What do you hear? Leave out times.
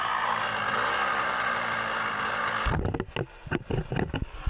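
Dirt bike engine coming closer and growing louder, its pitch rising and dipping with the throttle until it is right beside the microphone.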